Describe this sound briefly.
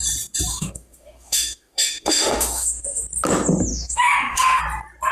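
Close-up eating sounds: chewing and mouth noises, with sharp clicks of a metal spoon against a glass bowl. There are a few brief high squeaks and some murmuring in between.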